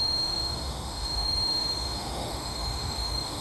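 Align T-Rex 450 LP Dominator electric RC helicopter hovering: a steady high-pitched whine from its brushless motor and rotor head, over a low rumble.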